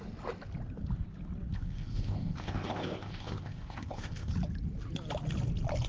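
Water sloshing and splashing at the surface while a small redfish hooked on a fly rod is played in, in clusters about two and a half seconds in and again near the end, over a steady rumble of wind on the microphone.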